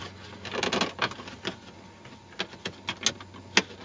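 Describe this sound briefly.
Plastic dashboard trim around a Mazda's instrument cluster being pried loose by hand: a run of irregular sharp clicks and snaps as the clips and panels work free.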